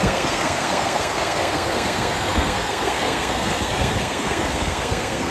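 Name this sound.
stream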